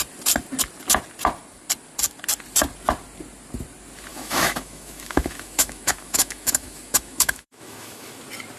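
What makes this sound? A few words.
knocks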